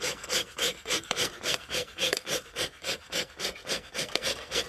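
Bee smoker bellows pumped in quick, even puffs, about three a second, each a short rush of air through the Dadant smoker's fire chamber. This is the air being forced through the burning fuel to keep it roaring hot.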